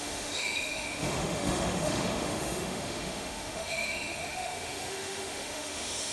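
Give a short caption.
Abrasive blast cabinet in operation: a steady, loud rushing hiss of the blast stream working on a casting inside the cabinet.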